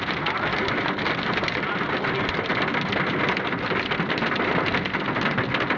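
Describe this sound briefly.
Hailstorm with heavy rain pelting the road and cars: a steady, dense patter of countless small impacts.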